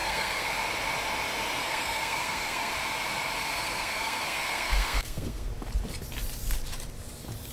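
Electric heat gun running with a steady fan whir and hiss, switched on just after the start and cut off abruptly a little past halfway; it is heating PVC conduit to soften it for bending. Then a few knocks and rustles, the loudest a single thump, as the conduit is handled.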